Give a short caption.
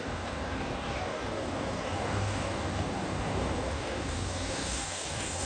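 Norfolk Southern freight locomotive's horn.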